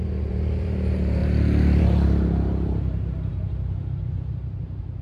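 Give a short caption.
Steady low motor-vehicle engine hum, with two vehicles passing by.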